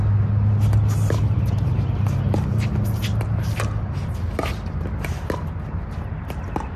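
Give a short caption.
Pickleball rally.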